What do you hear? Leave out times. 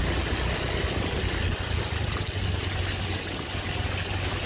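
A vehicle engine running with a steady low drone, with wind rushing over the microphone as it travels.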